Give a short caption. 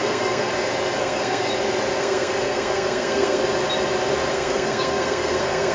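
Steady mechanical hum of an Okuma Cadet LNC-8C CNC lathe standing powered up but not cutting.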